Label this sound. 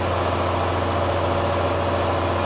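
lathe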